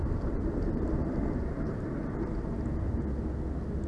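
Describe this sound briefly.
Wind gusting in a snowstorm and buffeting the microphone.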